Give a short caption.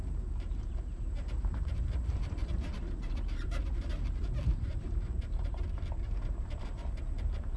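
Heavy wind rumble on the microphone, with a steady stream of small rattles and clicks from a boat riding its trailer as it is towed over gravel.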